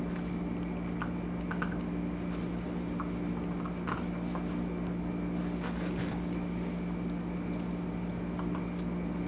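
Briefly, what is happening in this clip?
A dog handling its toys: scattered faint taps, clicks and soft chewing sounds, over a steady hum.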